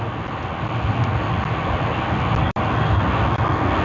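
Steady background noise, a hiss with a low rumble underneath, cut by a brief dropout about two and a half seconds in.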